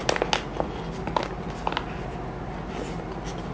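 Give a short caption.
Crinkling and rustling of a sealed plastic blind-box bag handled in the hands, a dense run of sharp, irregular crackles.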